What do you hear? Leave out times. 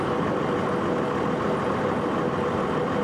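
Heavy engine running steadily, in several stretches that change abruptly.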